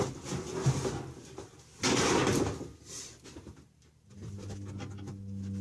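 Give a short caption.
Knocks, clicks and cardboard rustling as a water heater and its packaging box are handled.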